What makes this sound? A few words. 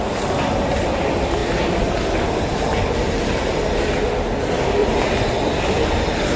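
room ambience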